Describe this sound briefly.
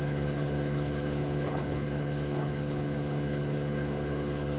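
Small fishing boat's motor running steadily at cruising speed.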